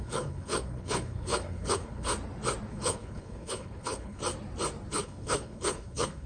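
Graphite pencil shading on drawing paper in quick, even back-and-forth strokes, about four a second.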